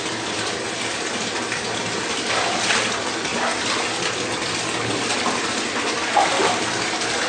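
Bath tap running steadily, water pouring into a shallow-filled bathtub.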